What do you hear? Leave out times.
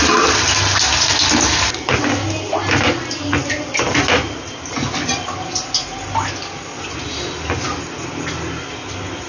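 Breadcrumb-coated fish fingers deep-frying in hot oil.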